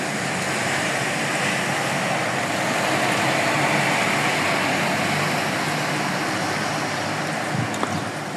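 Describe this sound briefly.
Steady rain falling on a wet, puddled terrace floor and tiled roofs: an even hiss.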